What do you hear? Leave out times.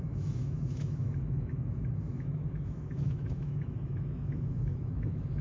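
Steady low rumble of a car driving in city traffic, heard from inside the cabin: engine and tyre noise with a few faint ticks.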